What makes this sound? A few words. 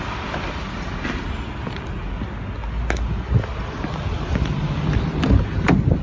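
traffic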